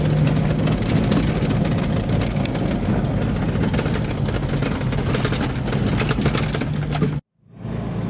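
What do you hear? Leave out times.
Car engine running as the car drives along a rough dirt track, heard from inside the cab as a steady hum with road and body noise.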